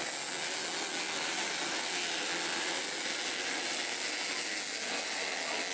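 A pack of small grasstrack racing motorcycles, beginner standard bebek (underbone) class, running hard together at high revs, their engines merging into one dense, steady blur of engine noise.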